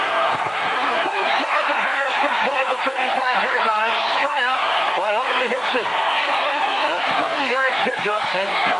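Stadium crowd cheering during a football play, heard through a TV broadcast. The noise is densest at the start, and men's voices run over it from about a second in.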